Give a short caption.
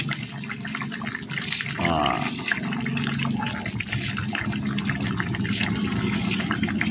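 Thick spice sauce bubbling and popping in a wok as it simmers, a dense run of small irregular plops and crackles.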